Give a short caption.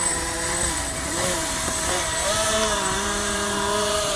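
Radio-controlled cars and an RC hovercraft driving on ice, several motors whining at once, their pitch rising and falling with the throttle.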